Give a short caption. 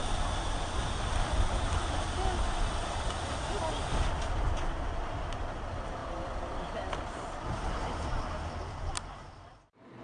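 City bus interior, with the engine and road noise running as a steady low rumble under a hiss.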